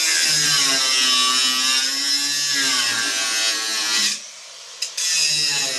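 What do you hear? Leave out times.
Angle grinder with a thin cut-off disc cutting through a steel weld, its motor pitch sagging and recovering as the disc is pressed into the cut.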